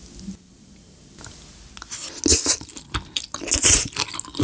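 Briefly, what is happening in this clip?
Close-miked chewing with crunchy bites, coming in several bouts with short pauses between them.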